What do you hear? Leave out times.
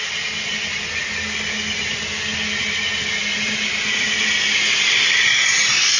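Kato N scale GE AC4400CW model locomotives running with a coal train: the small electric motors whine steadily and the wheels run on the rails.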